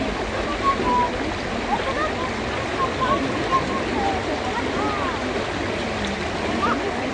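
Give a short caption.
Shallow river running over stones: a steady rush of flowing water.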